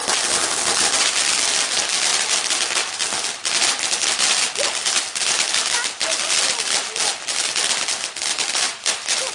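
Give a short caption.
Sri Krishna 'Golden Drops' fountain firework spraying its shower of sparks: a steady hiss packed with rapid crackling pops.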